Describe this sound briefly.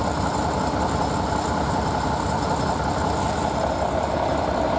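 Diesel locomotive engine running steadily and loudly.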